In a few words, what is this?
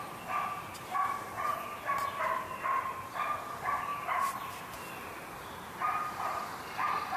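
dog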